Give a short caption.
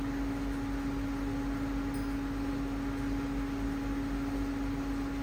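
Induction melting furnace running steadily while heating its metal charge: a constant hum at one pitch over steady noise.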